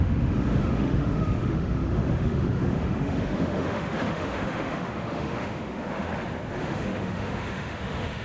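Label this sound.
jet engine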